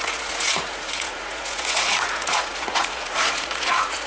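Metal serving spoon scooping baked bread and butter pudding out of a metal cake tin: faint scraping and soft tearing of the baked bread, with several light clicks of the spoon against the tin.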